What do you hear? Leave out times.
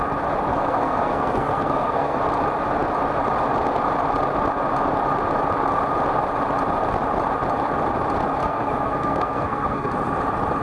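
Motor vehicle travelling at a steady pace: continuous, even engine and road noise with a steady hum, no changes in speed.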